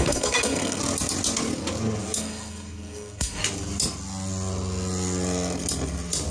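Two Beyblade X spinning tops, RhinoHorn and LeonClaw, spinning in a plastic stadium just after launch. A quick run of clicks comes first, then separate sharp clacks as the tops strike each other, and from about halfway a steady whirring hum as they spin close together.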